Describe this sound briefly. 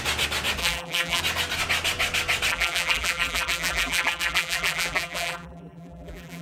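Sanding block rubbed back and forth along a small carved wooden piece, in quick, even scraping strokes.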